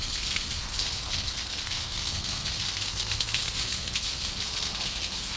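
Storm rain pattering steadily, a dense crackle of drops, over a low rumble of wind buffeting the microphone.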